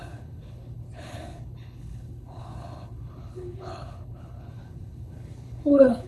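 A girl breathing hard in a run of short, gasping breaths, out of breath from a set of sit-ups.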